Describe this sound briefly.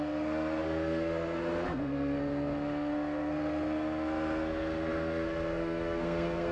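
TVS Apache RR 310's single-cylinder engine accelerating through the gears.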